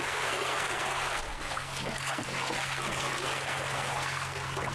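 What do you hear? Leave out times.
Choppy water sloshing and slapping against a catamaran's hulls.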